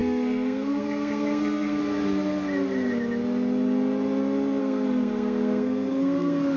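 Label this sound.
drag racing vehicle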